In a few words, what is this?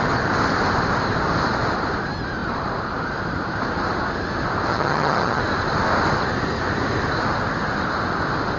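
wind noise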